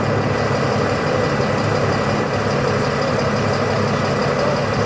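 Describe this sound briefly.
A tow truck's engine idling steadily.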